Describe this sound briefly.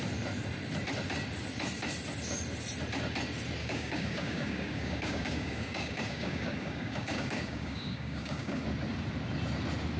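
Pakistan Railways Green Line express passenger coaches running past close by: a steady rumble with the wheels clicking over rail joints in quick pairs.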